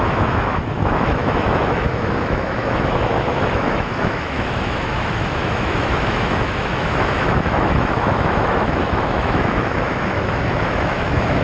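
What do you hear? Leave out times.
Wind buffeting the microphone at riding speed on a Triumph Tiger 800 XRx, with the bike's three-cylinder engine running underneath.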